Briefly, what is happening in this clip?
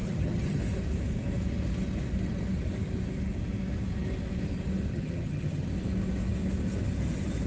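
Freight train's covered hopper cars rolling past, a loud steady rumble of steel wheels on the rails.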